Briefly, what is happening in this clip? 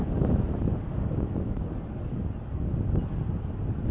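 Wind blowing across the microphone.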